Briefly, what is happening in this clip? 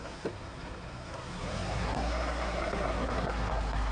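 A vehicle engine running steadily with a low rumble.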